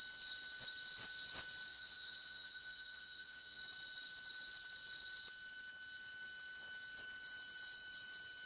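Crickets chirping in a dense, fast-pulsing chorus, with faint steady high tones beneath. Twice, three short higher chirps stand out, and the chorus drops quieter a little past halfway.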